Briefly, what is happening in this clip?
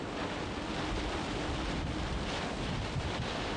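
Severe squall-line wind gusts, with wind-driven rain, rushing and buffeting the microphone.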